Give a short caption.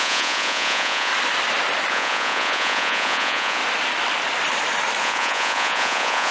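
Cars passing on a wet road, their tyres hissing through water in several long swells.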